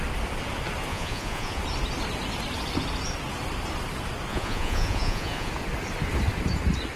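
Outdoor ambience: a steady noisy hiss with small birds chirping now and then, and a few low rumbles about five and seven seconds in.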